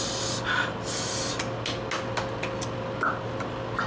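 A woman breathing hard through her mouth, hissing breaths over lips burning from spicy noodles, then a few light, sharp clicks, one louder a little past the middle.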